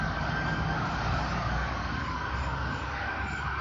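Police siren sounding in the distance over a low, steady rumble of vehicles, as police cars approach escorting an oversize load.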